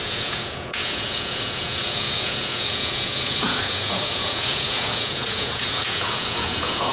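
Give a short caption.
LEGO Technic logging truck's Power Functions electric motor whirring steadily through its plastic gearbox and gear train as it works the crane arm.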